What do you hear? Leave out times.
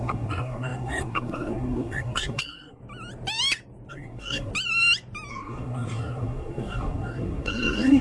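A litter of young puppies whining and yipping, with many short, high squeaky cries overlapping.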